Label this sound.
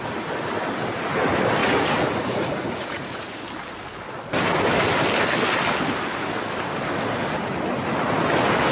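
sea waves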